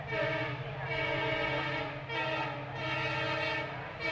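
Indian Railways locomotive horn sounding in several long blasts with brief breaks between them, over a steady low engine hum.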